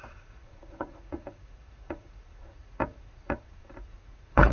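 Fox kit chewing and nosing at a trail camera's case: irregular sharp clicks and taps of teeth on the housing, with one much louder knock near the end.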